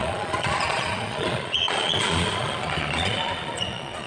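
Badminton rally: sharp racket strikes on the shuttlecock, among footfalls on the court floor and a brief shoe squeak about two seconds in.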